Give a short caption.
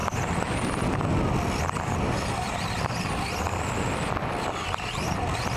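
Electric RC touring cars racing on carpet: high-pitched motor whines that rise and fall again and again as the cars accelerate and brake, over a steady low rumble.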